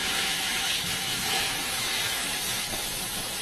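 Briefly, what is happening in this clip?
Oxy-fuel cutting torch hissing steadily as its flame cuts through a steel floor plate.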